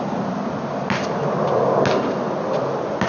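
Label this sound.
basketball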